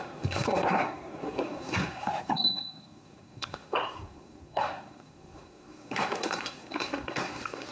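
Things being handled and set down on a kitchen counter: a string of separate clicks and knocks, with one short high beep about two and a half seconds in. Over the last two seconds a bag of coffee beans rustles and crinkles as it is picked up.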